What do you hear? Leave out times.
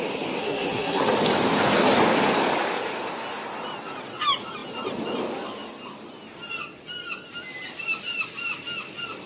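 Ocean waves breaking in slow surges, each one swelling up and falling away.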